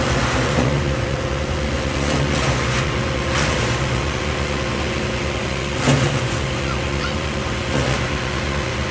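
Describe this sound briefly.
Diesel tree-service machinery (a wood chipper, a skid-steer loader and a grapple truck) running steadily with a constant engine hum.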